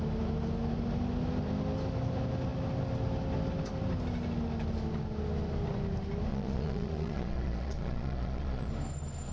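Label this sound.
cooling fan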